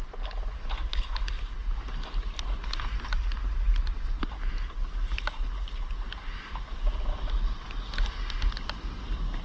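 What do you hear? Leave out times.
Small waves lapping and slapping against the hull of a board on the sea, in many short irregular splashes, over a steady low rumble.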